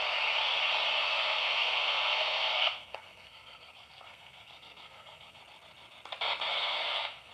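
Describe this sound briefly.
Radio static hiss from a P-SB7 spirit box sweeping through radio stations.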